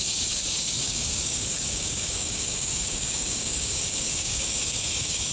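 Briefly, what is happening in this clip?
Steady high-pitched drone of a summer insect chorus, with a few faint short chirps.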